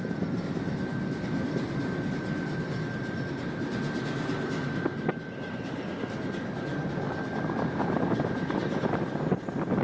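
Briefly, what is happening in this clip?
A ferry's engines and machinery rumbling steadily, with a thin high whine held above the rumble, heard from the open deck.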